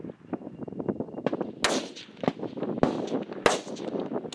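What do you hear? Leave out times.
Several rifle shots from competitors' F-Class target rifles on a 600-yard firing line, cracking at irregular intervals, three of them much louder than the rest, over steady background noise.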